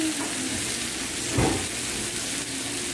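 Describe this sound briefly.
Mixed vegetables sizzling in olive oil in a non-stick frying pan.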